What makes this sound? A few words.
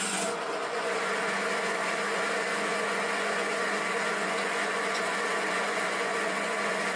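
drill press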